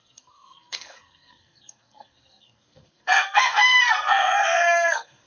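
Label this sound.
rooster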